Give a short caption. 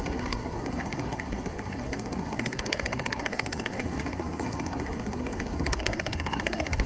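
Insects in the grass chirring.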